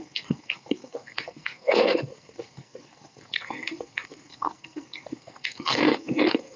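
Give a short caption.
Close-miked wet chewing and lip smacks of soft dal khichdi, with the squelch of fingers mixing the rice and lentils on the plate. Many short clicks throughout.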